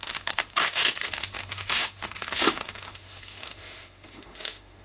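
Foil wrapper of a Panini Prizm baseball card pack crinkling and tearing as it is ripped open by hand, a dense run of sharp crackles for about three seconds, then fainter rustling as the cards are slid out.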